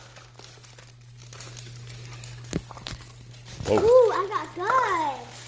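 Plastic toy wrapping crinkling as it is handled and pulled open, with a couple of sharp light clicks near the middle. About three and a half seconds in, a child's high voice slides up and down in a short exclamation, louder than the rustling.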